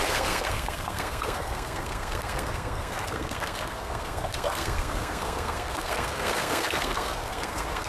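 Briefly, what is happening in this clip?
Boat-ride water ambience.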